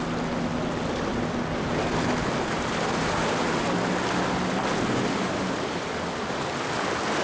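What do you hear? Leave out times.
Outboard motors of center-console boats running as they pass through choppy water, a steady low engine hum under the rush and splash of waves, with wind on the microphone.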